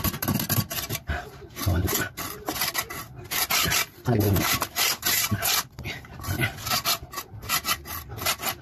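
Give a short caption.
Hand tool rasping across a wooden board in quick, irregular strokes, shaving off the excess and smoothing the wood.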